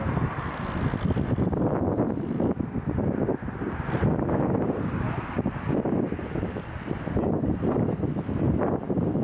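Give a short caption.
Road traffic noise from the street: cars passing, loud and uneven throughout.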